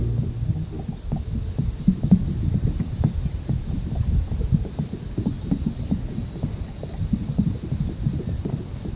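Small waves lapping and slapping against the side of a small boat: irregular soft low knocks, several a second, with a faint steady hiss above.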